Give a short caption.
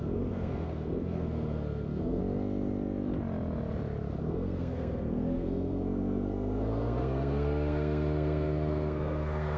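Yamaha Aerox scooter's 195cc single-cylinder engine under way, heard from the rider's seat, its pitch rising and falling with the throttle.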